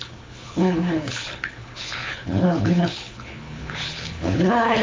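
A dog vocalizing during play: three drawn-out, wavering whine-like grumbles, each under a second long, the last the loudest.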